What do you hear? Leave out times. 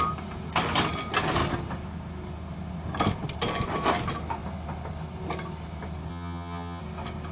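Tata Hitachi tracked excavator's diesel engine running steadily, with irregular clanks and knocks as its hydraulic rock breaker is raised, set down and pushed against broken rock.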